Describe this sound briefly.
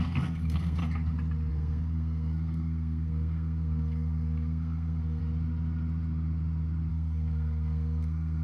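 JCB 210LC crawler excavator's diesel engine running steadily under digging load, with the steel bucket scraping and clanking against gravelly rock in short bursts.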